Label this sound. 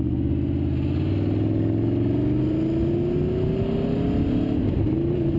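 motorcycle engine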